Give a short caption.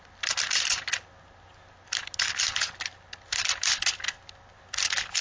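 A plastic 3x3 Rubik's cube being twisted by hand.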